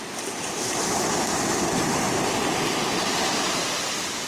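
Sea surf breaking and washing on the beach: a rushing wave sound that swells about a second in and slowly fades.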